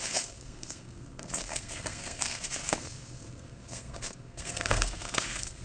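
Packing peanuts rustling and crinkling in a cardboard box as hands dig through them, a run of irregular soft crackles.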